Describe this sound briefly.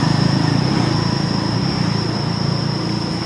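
Insects droning steadily at one high pitch, over faint low background noise.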